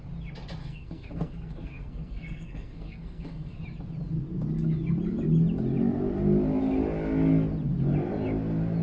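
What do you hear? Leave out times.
Chickens clucking and small birds chirping in the background, with a few light clicks from hand work on the plastic drum.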